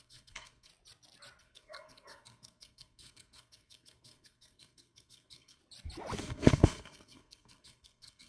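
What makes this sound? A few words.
ticking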